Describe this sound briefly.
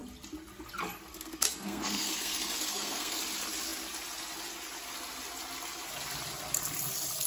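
Chain-pull toilet cistern flushing.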